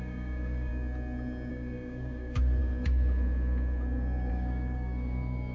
At the krypta of Galeria Podzemka.
you can find more informations here:
soundmap Chisinau - topographic field recordings, sound art installations and social ambiences